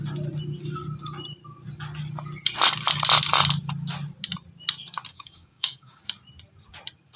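Plastic blender jar base and blade assembly being handled: scattered small plastic clicks and knocks, with a quick run of clicking rattles about three seconds in.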